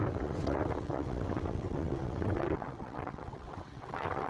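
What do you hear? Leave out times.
Motorcycle ride through town traffic: wind rushing over the microphone over the engine and road noise.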